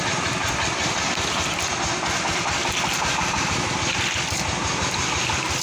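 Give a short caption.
A small engine running steadily with a rapid, even pulsing beat under a hiss, slowly fading.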